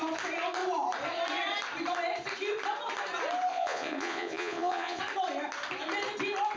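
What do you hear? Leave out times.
Steady rhythmic hand clapping from a church congregation, with raised voices calling out over it.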